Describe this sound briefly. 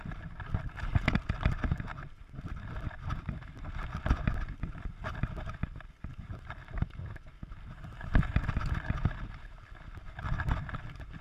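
Mountain bike ridden over a rough dirt jungle trail: a continuous low rumble of tyres and wind buffeting the microphone, with frequent clicks and rattles from the bike as it jolts over roots and stones.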